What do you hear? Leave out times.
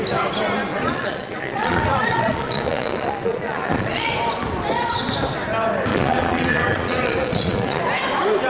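A basketball being dribbled on a hardwood gym floor under steady, indistinct spectator voices and shouts, echoing in a large gymnasium during a game.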